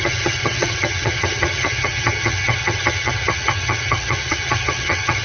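KitchenAid Ultra Power stand mixer running with a steady motor hum while flour is added to the batter, with a rapid, regular clicking about five times a second over it.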